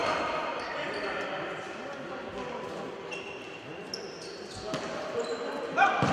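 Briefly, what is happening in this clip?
Futsal match in a large sports hall: voices calling out across the court, with occasional thuds of the ball being kicked and bouncing on the hard floor, all echoing in the hall.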